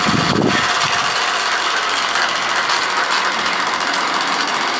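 Gas-fired model steam traction engine running, with a fast, steady mechanical clatter and hiss. A brief low sound about half a second in.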